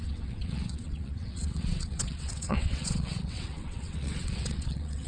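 Long-haired domestic cat purring, a low steady pulsing rumble, with one short thump about two and a half seconds in.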